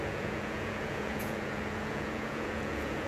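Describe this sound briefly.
Paint booth ventilation fans running: a loud, steady drone with a low hum under it.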